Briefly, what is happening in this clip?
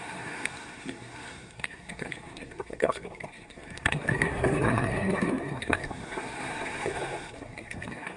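Scuba diver breathing through a regulator underwater.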